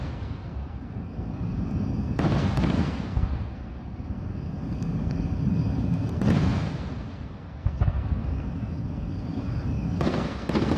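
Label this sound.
fireworks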